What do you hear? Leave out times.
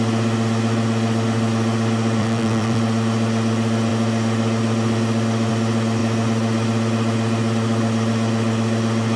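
Redesigned hematocrit centrifuge.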